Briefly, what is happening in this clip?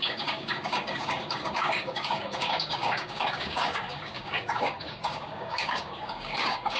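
An animal feeding.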